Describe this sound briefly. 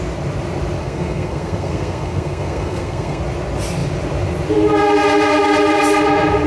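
SEPTA Broad Street Line subway train running through a tunnel with a steady low rumble, heard from the front of the train.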